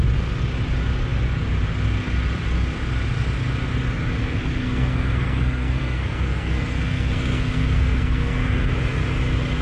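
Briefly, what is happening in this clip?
An engine running steadily: a low, even hum with broad noise over it, unchanging throughout.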